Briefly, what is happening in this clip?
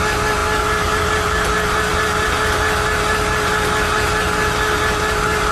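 A steady machine hum with several held tones, as from a small motor or fan running, with a few faint taps spread through it.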